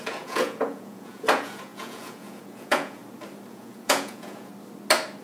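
Plastic milk jugs handled and set down on a countertop: a series of short, sharp knocks, about one a second.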